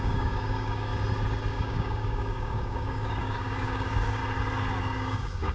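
Diesel trial truck engine working under load as the truck climbs a steep muddy bank, with a steady note that drops away about five and a half seconds in.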